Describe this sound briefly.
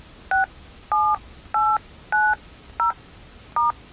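Touch-tone (DTMF) telephone keypad tones dialing 1-2-3-4-5-6-7-8-9-0-#, each key a two-pitch beep.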